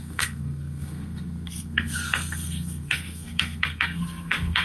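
Chalk tapping on a blackboard as letters are written: a string of short, sharp, irregular taps, sparse at first and coming faster from about two seconds in, over a faint steady low hum.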